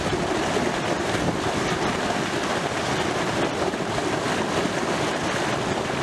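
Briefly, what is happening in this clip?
River water pouring over a fishway step at a weir and churning into white water below: a steady, unbroken rushing.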